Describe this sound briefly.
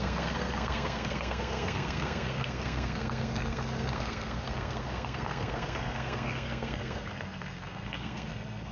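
A lifted pickup truck's engine pulls steadily through deep mud while its mud-terrain tyres churn and spatter mud.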